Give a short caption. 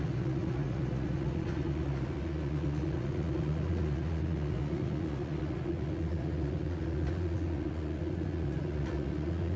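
Scania K250 UB city bus's five-cylinder engine running while the bus drives, heard from inside the passenger cabin. It is a steady drone whose pitch rises and falls with engine speed.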